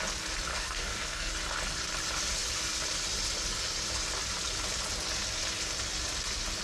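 Mangrove jack fillets sizzling as they shallow-fry in lemon, garlic and butter in a frying pan: a steady hiss with a few faint ticks.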